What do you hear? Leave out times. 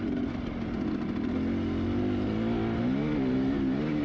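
2018 Husqvarna TX300 two-stroke enduro bike with a Keihin carburettor, ridden hard: the engine's pitch rises and falls over and over as the throttle is opened and closed.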